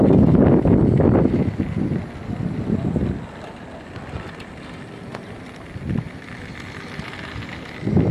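Wind buffeting the microphone, loudest in the first second and a half, then a lower, uneven rush.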